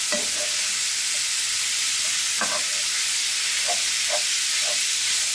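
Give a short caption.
Minced beef and red pepper strips sizzling steadily in a non-stick frying pan, stirred with a wooden spatula that knocks and scrapes against the pan now and then.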